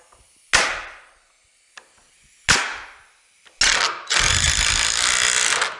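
Two sharp shots from a pneumatic nail gun, about two seconds apart, then a cordless drill runs for about two seconds, driving a screw.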